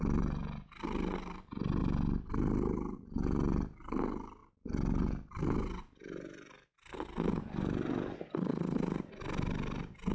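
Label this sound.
cat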